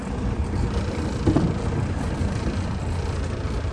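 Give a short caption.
Boat trolling on open water.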